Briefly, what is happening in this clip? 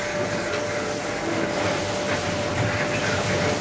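Steady workshop machinery noise: a continuous rushing hum with a constant mid-pitched whine.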